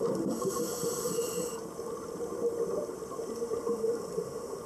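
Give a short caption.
Scuba regulator breathing underwater.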